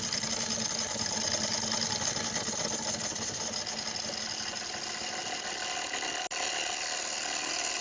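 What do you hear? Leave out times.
A freshly sharpened turning gouge cutting a spinning bowl blank on a wood lathe, the blank being what the turner believes is carrot wood. The sound is a steady scraping cut over the running lathe, with a few brief breaks, and the fresh edge is cutting cleanly.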